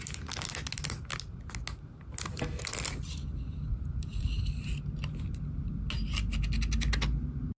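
Clear plastic packaging crinkling and rustling as a small folding plastic comb is pulled out of its bag. Near the end come a few sharp clicks as the comb is swung out of its mirror case and snapped shut.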